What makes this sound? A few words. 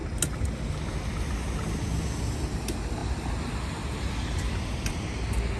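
traffic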